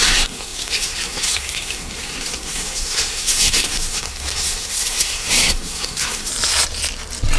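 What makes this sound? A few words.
metal chain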